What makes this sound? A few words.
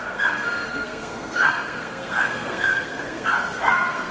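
dog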